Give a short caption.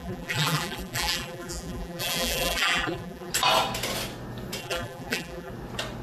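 Scattered clicks, cracks and clatter of a crab-in-coconut-milk meal being eaten by hand: crab shells breaking and knocking against a plate.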